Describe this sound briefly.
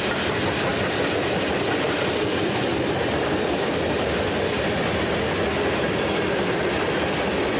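A BNSF manifest freight train's cars (boxcars, lumber flatcars and tank cars) rolling steadily past at trackside: a continuous, even noise of steel wheels on rail.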